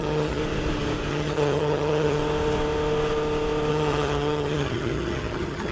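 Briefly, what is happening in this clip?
Suzuki GSX-R1000's inline-four engine running under way, heard from the rider's seat.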